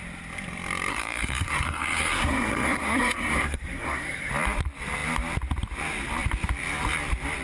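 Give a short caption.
Kawasaki KX250F four-stroke motocross engine heard from the rider's helmet, revving hard up and down through the gears, with brief dips each time the throttle is rolled off.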